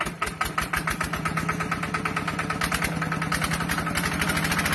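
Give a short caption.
Kubota RT120 Plus single-cylinder diesel engine idling with slow, even firing pulses.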